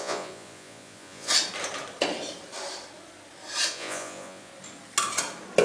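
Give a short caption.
A perforated steel skimmer scraping and knocking against a steel wok and a steel bowl as fried bori (lentil dumplings) are scooped out of the oil and dropped into the bowl: a string of separate clatters and scrapes.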